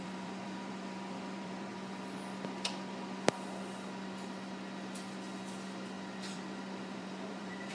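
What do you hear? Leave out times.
Steady low electrical hum from laboratory equipment.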